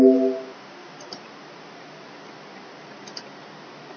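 The tail of a Windows alert chime, a chord of a few tones fading out in the first half-second as a warning dialog box appears. Then two faint mouse clicks about two seconds apart.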